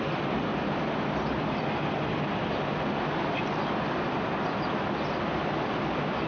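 Steady rushing noise of sea surf and wind, even and unbroken throughout.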